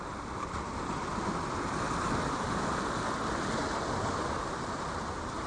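Sea surf washing and breaking over the rocks of a seawall: a steady rushing that swells slightly a couple of seconds in.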